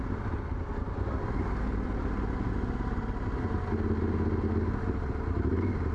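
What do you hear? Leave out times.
Motorcycle engine running while riding, heard from on the bike, its note shifting in steps several times.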